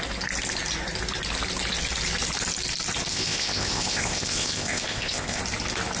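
Batata vadas in gram-flour batter deep-frying in hot oil: a steady crackling sizzle full of small pops, growing louder toward the middle.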